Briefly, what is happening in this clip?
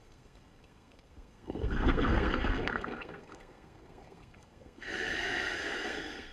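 Scuba diver breathing through a regulator underwater.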